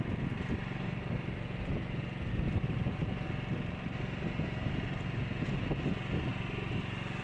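A small engine runs steadily with an even drone aboard a small wooden outrigger fishing boat.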